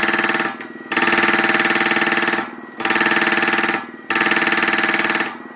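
Power hammer working hot steel in runs of very rapid blows that blur together, each run about a second and a half long with a short pause between runs.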